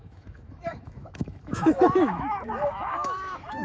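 A group of young men shouting and shrieking over one another. It starts about one and a half seconds in, just after a single sharp knock, following a short quiet spell.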